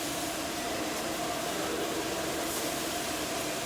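A steady mechanical hum with two steady tones, one about an octave above the other, under a faint even hiss.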